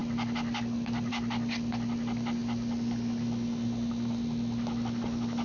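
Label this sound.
puppy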